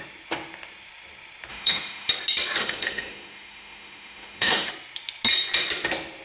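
Socket ratchet and open-end wrench clicking and clinking against a steel coupling in about four short clusters, as the coupling is turned onto an alternator shaft whose badly cut threads make it bind.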